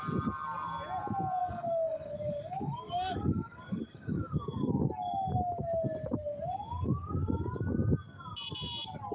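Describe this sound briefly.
Vehicle siren wailing.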